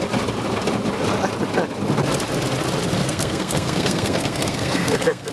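Automatic car wash working over a car, heard from inside the cabin: water spraying and drumming on the body and glass, with cloth strips sweeping over the windows. A steady, dense rain-like wash of noise.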